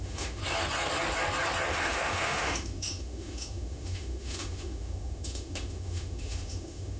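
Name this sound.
cloth wiping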